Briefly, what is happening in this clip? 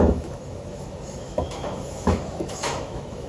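A few separate clacks and knocks from a Mitsubishi Xpander's bonnet latch and panel as the bonnet is unlatched and lifted.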